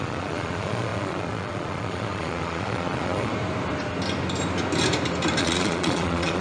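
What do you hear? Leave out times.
CAT 329E hydraulic excavator's diesel engine running steadily during demolition work.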